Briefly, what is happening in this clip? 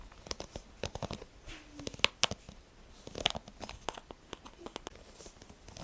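Fingertips scratching and plucking the metal pins of a paddle hairbrush close to the microphone. An irregular run of sharp clicks and scratches, with a few louder snaps.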